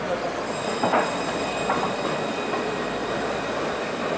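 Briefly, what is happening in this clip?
Alstom Citadis low-floor electric tram passing close by: its wheels rolling on the rails and its electric traction drive whining in several steady high tones, fading as it pulls away.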